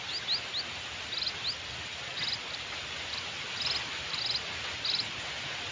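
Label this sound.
animal chirping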